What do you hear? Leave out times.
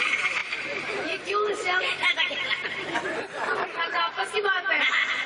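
Speech only: stage performers talking back and forth into microphones over a public address system.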